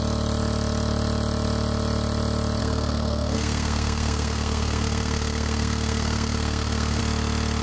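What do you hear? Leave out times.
Small petrol-engine water pump running steadily at a constant speed while it pumps water out of a pool.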